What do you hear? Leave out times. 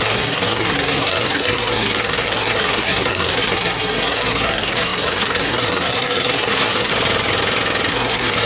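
Outrigger fishing boat's (bangka) inboard engine running steadily under way: a loud, even, rattling engine drone that doesn't change.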